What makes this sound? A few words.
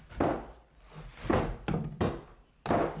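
cordless drill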